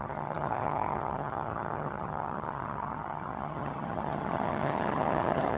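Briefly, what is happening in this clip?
Traffic on a dual-carriageway trunk road: the tyre noise and engines of passing lorries and cars. It swells and eases several times as vehicles approach and go by.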